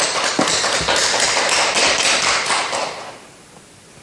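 Audience applauding, a dense patter of many hands that dies away about three seconds in.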